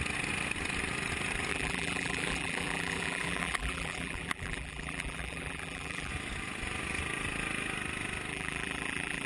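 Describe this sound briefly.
Racing lawn mower's Briggs & Stratton Vanguard engine running hard under load, its pitch rising and falling as the throttle changes.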